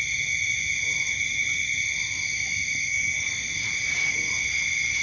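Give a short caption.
A steady night chorus of crickets and other insects, several high pitches layered without a break.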